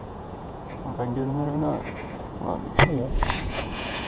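A brief wordless voiced sound from a person, then a single sharp knock on the camera about three seconds in, followed by about a second of cloth rubbing against the microphone.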